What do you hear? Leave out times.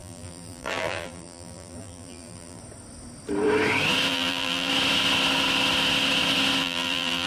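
A single knock.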